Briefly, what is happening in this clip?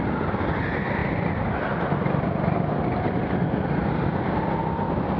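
Go-kart running hard on an indoor track, heard from the driver's helmet: a continuous motor drone whose pitch rises and falls as the kart speeds up and slows for the corners.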